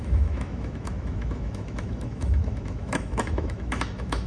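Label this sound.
screwdriver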